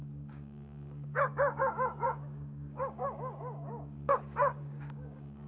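Dogs barking in quick runs: about five barks, a short pause, about five more, then two, over a steady low hum.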